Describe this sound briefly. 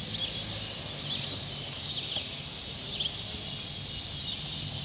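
Songbirds chirping, many short high calls scattered throughout, over a steady outdoor background with a low rumble underneath.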